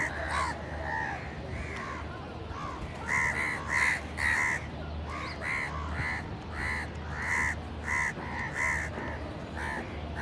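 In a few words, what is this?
crow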